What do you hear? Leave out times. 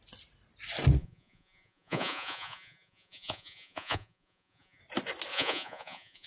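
Packaging of a baseball card repack being torn open and the cards inside handled, in short rustling bursts.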